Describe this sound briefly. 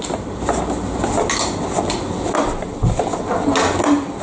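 Screwdriver turning the small screw in the plastic battery cover on the underside of a toy Henry vacuum cleaner: scattered sharp clicks and scrapes of the metal tip in the screw head and against the hollow plastic body.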